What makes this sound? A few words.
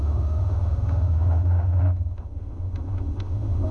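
motorcycle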